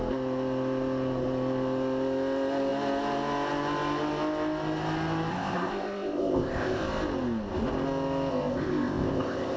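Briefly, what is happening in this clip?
Straight-six engine of a 1973 BMW CSL Group 2 race car running hard in long pulls, its pitch climbing slowly.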